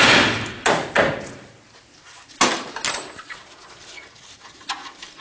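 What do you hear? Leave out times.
Hammer blows on a steel steering knuckle.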